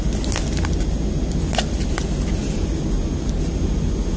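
A few faint, sharp clicks of rigid plastic card toploaders being handled and set down, over a low steady room hum.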